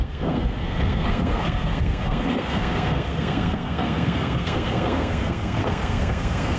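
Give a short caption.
Passenger coaches of a steam-hauled train, Pullman cars among them, rolling past at low speed with a steady rumble and irregular clicks of the wheels over the rail joints.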